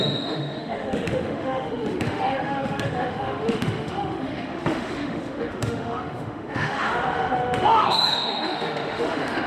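A referee's whistle blows a steady high note for about a second to start the serve, then blows again, shorter, about seven and a half seconds in to end the rally. Between the whistles come several sharp hits of the volleyball and players' voices, echoing in the gym.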